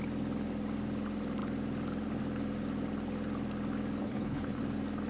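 A Hood 23 trailer sailer's motor running steadily at an even pitch, driving the yacht along.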